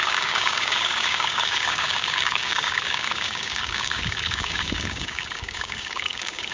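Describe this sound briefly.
Battered whiting fillets deep-frying in a pot of hot oil.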